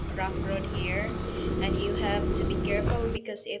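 On-board riding noise of a motorcycle on a rough dirt road: engine running under a dense rumble. The rumble cuts off suddenly about three and a half seconds in.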